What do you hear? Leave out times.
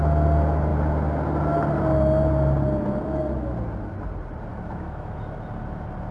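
Small backhoe loader's diesel engine pulling hard as the machine drives off.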